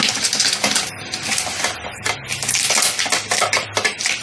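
Screwdriver turning a plastic toilet-seat hinge bolt loose: irregular small clicks and scrapes of plastic, the loudest about three seconds in.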